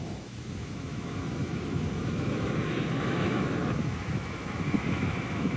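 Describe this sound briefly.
Jet noise from a Lockheed L-1011 TriStar's Rolls-Royce RB211 turbofans as the airliner flies low past.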